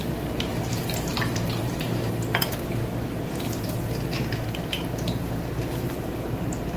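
Hot cooking oil crackling with many scattered sharp pops as boiled eggs fry in it, over a steady low hum.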